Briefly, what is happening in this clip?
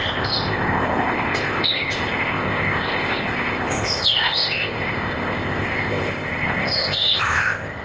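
Blue-and-white flycatcher singing.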